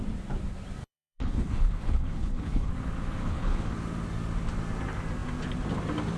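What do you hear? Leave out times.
Diesel engines of a Komatsu D58E crawler bulldozer and a dump truck running, with clattering and rumbling of rock as the truck tips its load onto the pile.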